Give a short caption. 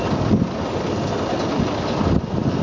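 Two station escalators running, a steady mechanical rumble and rattle that swells and eases unevenly.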